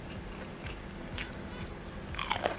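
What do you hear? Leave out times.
Close-miked chewing of a mouthful of rice with sambal of fried anchovies and peanuts. Short crunchy bursts come in clusters.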